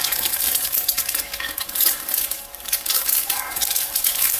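Clear plastic cover film on a diamond painting canvas crinkling and crackling as it is lifted and handled, a steady run of sharp crackles that grows busier near the end.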